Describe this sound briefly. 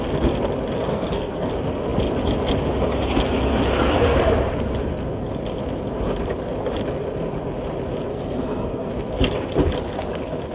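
Motorcycle being ridden on a road: steady engine and road noise with wind on the microphone, broken by short knocks and rattles.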